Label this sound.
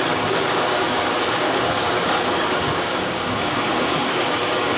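lathe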